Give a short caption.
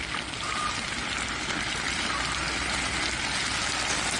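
Water spraying from a garden hose and falling like rain onto tomato plants, a steady hiss and patter on the leaves as the dry vegetable patch is watered.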